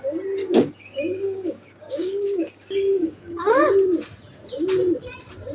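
A bird cooing over and over in a steady rhythm, about one coo a second, each coo a short rise and fall. A single sharp click about a second in is the loudest sound.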